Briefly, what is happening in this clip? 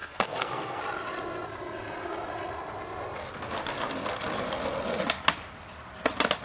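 Skateboard wheels rolling over pavement, with sharp clacks of the board striking the ground many times.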